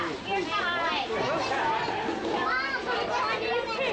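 A group of children talking and calling out over one another, many voices overlapping and no words standing clear.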